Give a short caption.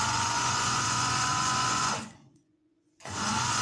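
Industrial sewing machine stitching a seam in navy trouser fabric.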